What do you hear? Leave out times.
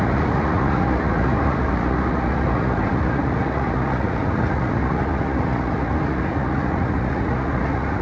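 Diesel-electric locomotive hauling a train of passenger carriages past the platform and away.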